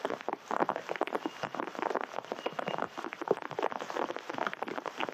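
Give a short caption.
Rain pattering steadily, a dense run of irregular drops.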